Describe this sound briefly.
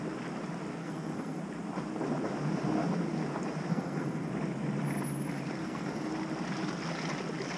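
A distant Jeep Cherokee Trailhawk creeping along a muddy woodland trail.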